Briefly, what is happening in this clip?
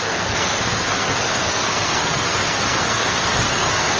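Heavy rain falling, a steady, even hiss with no breaks.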